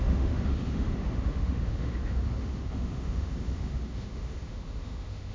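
Wind buffeting the phone's microphone: an uneven low rumble that eases a little toward the end.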